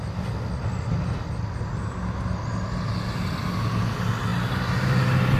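Vehicle engine idling with a steady low hum, while road noise from another vehicle grows louder over the second half.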